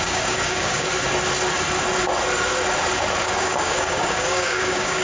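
Live-steam miniature locomotive standing in steam and hissing steadily, with one sharp clank about two seconds in and a few lighter knocks soon after.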